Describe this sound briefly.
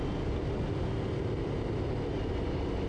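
Vehicle driving along a road at steady speed: an even engine hum under a constant rush of road and wind noise.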